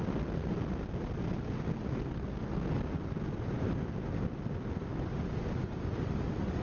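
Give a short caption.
Motorcycle at steady cruising speed: wind noise over the microphone, with engine and tyre noise underneath, unbroken throughout.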